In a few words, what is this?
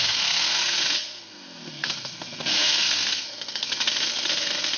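ATV engine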